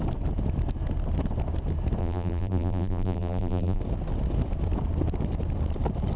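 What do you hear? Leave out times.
Roadster's engine and wind heard from inside the open cockpit while it is driven hard around a cone course. The engine note rises and falls with throttle over heavy, steady wind rumble on the microphone.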